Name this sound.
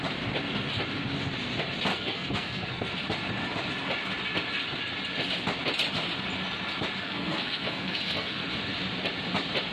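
train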